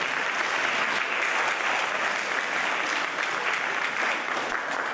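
Audience of students applauding: a steady round of clapping.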